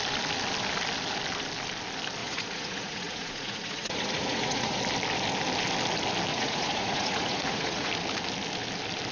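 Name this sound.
frying fish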